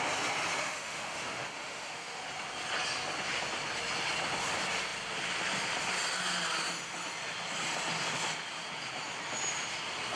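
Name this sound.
freight train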